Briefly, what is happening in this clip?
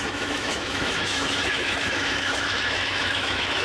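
A train running on the rails: a steady low rumble with clicking and clacking from the wheels, and a few higher-pitched squeals rising over it now and then.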